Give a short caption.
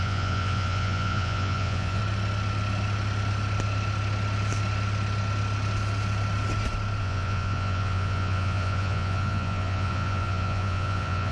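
Diesel engine idling steadily: a deep, even hum with a thin, constant whine above it.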